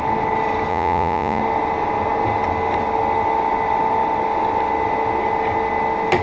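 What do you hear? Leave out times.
A steady mechanical hum heard underwater, holding a few fixed tones.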